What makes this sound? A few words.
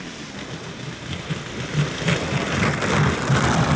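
drone engine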